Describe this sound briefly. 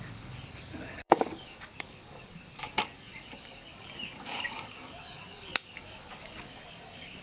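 Chickens clucking.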